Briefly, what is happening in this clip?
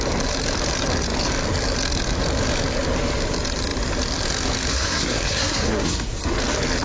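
Steady rush of wind and tyre noise from an Ibis Ripmo mountain bike ridden along a dirt trail, picked up by a camera on the rider or bike.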